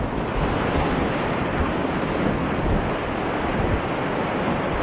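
Steady rush of whitewater rapids, with uneven low buffeting on the microphone.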